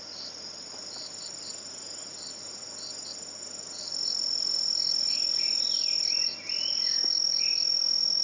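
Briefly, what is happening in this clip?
Autumn forest ambience of crickets and other singing insects: several steady high trills and a regular pulsing chirp.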